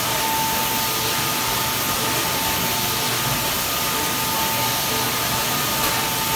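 Steady machine noise of a running ready-meal production line with a servo dosing filler and conveyor: an even hiss with a constant mid-pitched tone.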